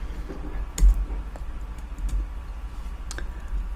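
A few faint clicks, likely from the presenter's computer as the slide is advanced. The sharpest comes about a second in, and all of them sit over a low steady hum.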